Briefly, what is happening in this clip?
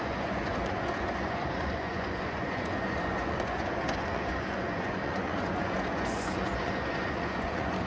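Model freight train of double-stack container cars rolling past on layout track: a steady rumble of wheels on rail, with a faint steady high tone throughout.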